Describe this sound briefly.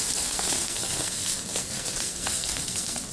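Bubble-wrap packaging crinkling and crackling as it is handled and pulled open, a steady run of small crackles.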